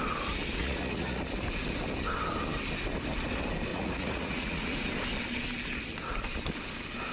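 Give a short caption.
Continuous riding noise of a Specialized Stumpjumper mountain bike on a dirt trail: tyres rolling and the bike's parts rattling and clicking over the ground. A few brief squeaks come and go.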